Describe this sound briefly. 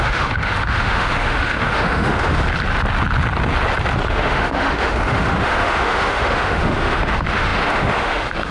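Wind rushing over an action camera's microphone during a fast ski descent, with the skis hissing and scraping over packed snow. A steady, loud noise with a low rumble, unbroken by any voice.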